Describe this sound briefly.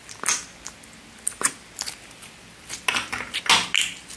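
Clear pink glossy slime being squeezed and pressed by hand, giving irregular sticky clicks and squelching pops.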